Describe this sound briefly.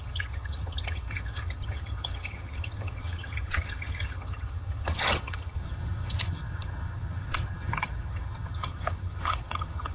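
Meat and other ingredients being put into a hot pot: small clicks of utensils and wet, dripping sounds.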